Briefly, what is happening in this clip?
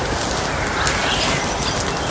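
Zwartbles sheep grazing close by, faint: quick tearing and chewing of grass and leaves heard as runs of soft ticks, busiest late on, with a few short high bird chirps and trills.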